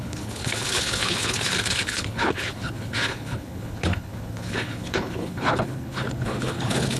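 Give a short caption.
Claw hammer striking and prying the fibrous husk off a coconut: irregular sharp knocks mixed with scraping and ripping of husk fibres, with a steady low hum underneath.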